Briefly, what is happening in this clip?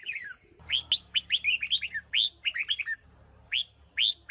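Red-whiskered bulbul singing: short bursts of quick, chirping sweeping notes, phrase after phrase with brief gaps.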